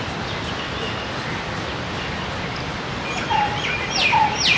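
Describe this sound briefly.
Outdoor birdsong.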